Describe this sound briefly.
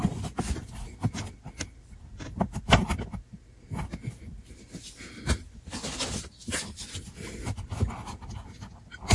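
Hand work on car wiring: rustling of the wires and a string of small clicks and snips from wire strippers and a crimping tool on butt connectors.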